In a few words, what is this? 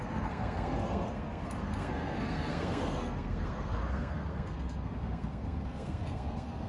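outdoor ambience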